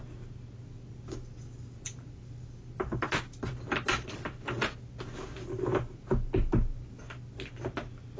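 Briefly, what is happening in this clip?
Wooden jigsaw puzzle pieces knocking and clicking against each other and the tabletop as they are picked up, set down and fitted together, in sharp, irregular knocks over a steady low hum.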